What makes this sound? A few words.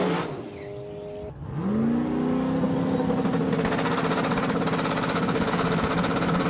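car engine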